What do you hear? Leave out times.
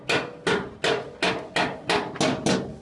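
Steady hammering on metal.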